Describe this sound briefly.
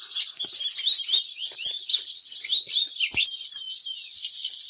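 Dense, continuous high-pitched chirping and twittering of many small birds calling over one another.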